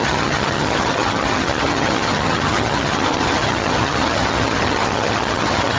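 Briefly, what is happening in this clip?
Rushing water of a rocky stream and small waterfalls, a steady full rush.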